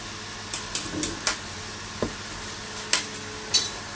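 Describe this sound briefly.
A few light knocks.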